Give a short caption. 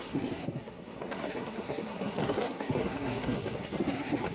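Nukeproof MegaWatt electric mountain bike riding down a dirt forest trail: tyre noise with frequent clicks and knocks from the bike going over roots and bumps.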